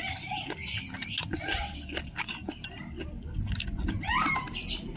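Close-up eating sounds: chewing and lip smacks as tender meat is bitten off a beef rib bone, with scattered crackly clicks and one sharp click about one and a half seconds in.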